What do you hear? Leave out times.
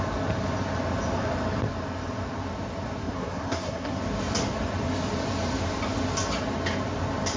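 Kitchen handling sounds: scattered clinks and knocks of dishes, utensils and cupboard doors.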